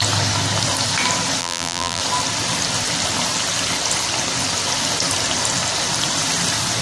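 Onion bhajis deep-frying in hot oil in a steel kadai: a steady sizzle with a few faint pops.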